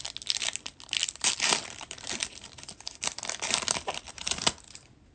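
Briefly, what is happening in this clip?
A foil hockey trading-card pack (2020-21 O-Pee-Chee Platinum) being torn open by hand.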